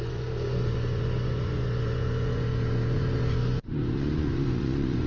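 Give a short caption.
Tohatsu outboard motor pushing a small inflatable boat, running steadily at constant speed.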